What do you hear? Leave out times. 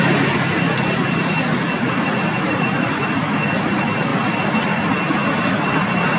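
Steady distant engine noise, a broad even rumble and hiss, with two faint steady high-pitched tones above it.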